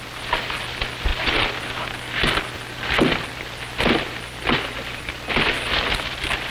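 Footsteps crunching through dry leaves and brush as men push through thick undergrowth: a string of uneven steps, roughly one or two a second, the loudest a little after three seconds in.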